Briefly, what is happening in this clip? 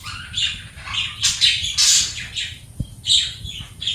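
A small flock of pet budgerigars chirping and chattering, a dense run of short, high, overlapping calls that goes on without a break.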